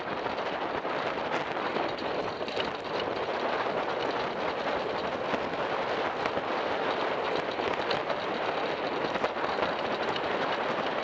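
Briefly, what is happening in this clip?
Steady rush of wind and road noise from riding a bicycle along a busy road, with motor traffic alongside.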